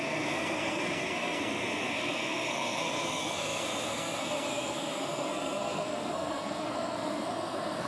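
Jet engine of a radio-controlled Viper jet model running steadily while the model taxis. It makes a loud, even rush with a thin high whine above it.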